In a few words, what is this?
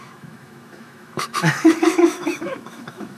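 laughter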